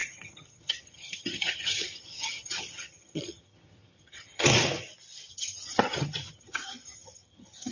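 Cardboard shipping box being opened by hand: packing tape and flaps pulled apart, giving irregular scraping, rustling and crinkling, loudest about four and a half seconds in and again near the end.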